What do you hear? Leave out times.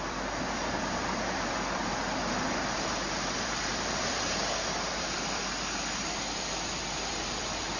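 WashTec rollover car-wash gantry running over a car.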